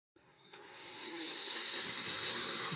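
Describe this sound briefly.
Graco airless paint sprayer running.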